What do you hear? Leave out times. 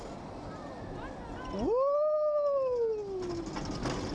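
Trace du Hourra, a Mack Rides bobsled coaster, running down its trough: a steady rush of wind and wheel noise. Over it, riders yell and whoop.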